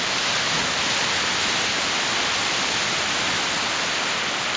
Soundscapes > Urban
WATRSurf-Gulf of Mexico Outgoing Tide from West Beach Pass into Gulf, rushing water, nearby fishermen, surf 10PM QCF Gulf Shores Alabama
Outgoing Tide from West Beach Pass into the Gulf of Mexico, summer, night. Rushing water, nearby fishermen
ambience, beach, fisherman, gulf-coast, nighttime, surf, water, waves